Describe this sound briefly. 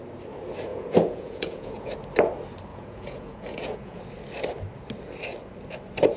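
Hoof knife paring and scraping a Shire horse's hoof: a run of short, crisp cuts and scrapes at an uneven pace.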